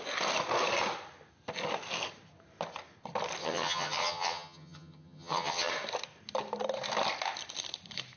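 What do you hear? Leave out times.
Small metal lathe accessories, change gears and parts, clinking and rattling in a plastic toolbox as they are rummaged, with plastic bags crinkling. It comes in several bursts with quieter gaps between them.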